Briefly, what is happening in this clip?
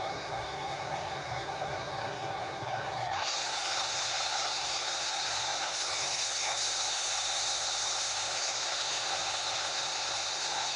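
A sawmill's vertical band saw runs with its blade free.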